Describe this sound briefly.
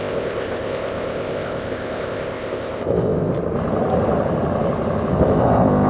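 Wind buffeting the camcorder microphone aboard a sailing boat, a loud low rumble.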